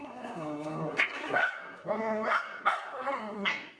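Coton de Tulear puppies barking: a string of about five drawn-out, whiny barks that bend in pitch, one after another.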